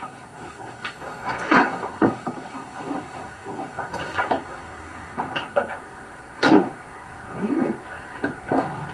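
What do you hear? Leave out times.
Scattered metal clicks and clanks of hand tools and engine parts being handled while a Kohler Command V-twin engine is stripped down.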